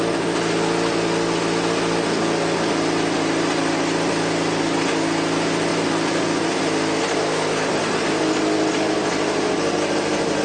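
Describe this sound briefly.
A newly swapped-in 2.4-litre engine in a 1991 Jeep Wrangler running steadily.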